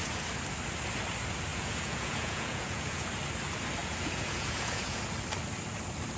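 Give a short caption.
Small waves breaking and washing up a sandy beach, with wind buffeting the microphone and a steady low hum underneath.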